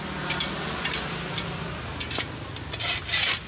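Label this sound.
shovel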